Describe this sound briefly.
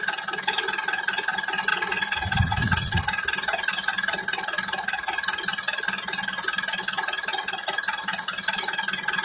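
Level-crossing warning bell of AŽD 97 crossing signals ringing steadily while the red lights flash. Under it.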